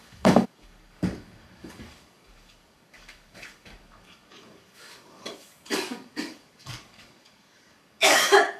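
A woman coughing repeatedly, set off by the dust she has stirred up clearing out from under a bed; the loudest coughs come close together near the end.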